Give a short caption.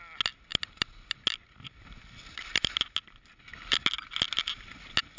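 Skis hissing and scraping over snow during a downhill run through trees, with many sharp clicks and knocks throughout.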